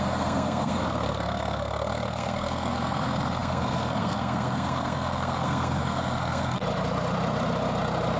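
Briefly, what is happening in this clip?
Engine of a crawler-track tractor with a rotary tiller running steadily while tilling dry stubble. Its pitch shifts up and down a few times.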